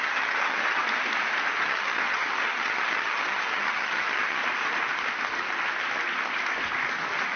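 A large theatre audience applauding, a steady, dense clapping that holds throughout.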